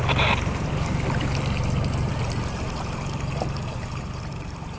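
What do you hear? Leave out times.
Small outboard motor running steadily at trolling speed, a constant low hum.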